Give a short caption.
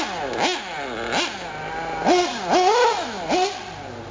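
Small nitro engines of 1/8-scale RC buggies, a Hot Bodies D8 and an Associated RC8, revving up and dropping off again and again as the buggies are throttled and braked around the track. At times two engines are heard at once.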